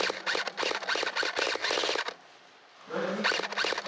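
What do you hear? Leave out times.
G&P PTS Masada airsoft electric gun firing two bursts of rapid shots.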